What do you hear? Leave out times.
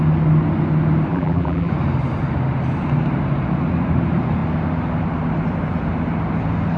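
A train running, with a steady hum of several tones over a wash of rolling noise.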